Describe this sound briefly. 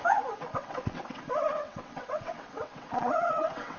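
Two-week-old German shepherd puppies whimpering and squealing.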